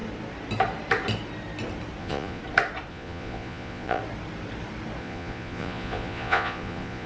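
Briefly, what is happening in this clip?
Metal fork and kitchen scissors clinking and scraping against a steel wok as food is cut up in the pan.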